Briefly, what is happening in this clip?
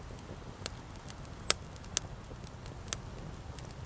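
Campfire of dry sticks catching.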